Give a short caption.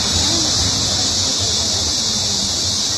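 Cicadas in the surrounding forest making a steady, high-pitched buzz that does not let up, over a low rush of river water.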